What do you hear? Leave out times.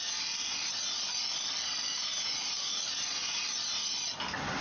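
Steel sword blade being ground on a large spinning grinding wheel: a steady, loud, high hissing grind.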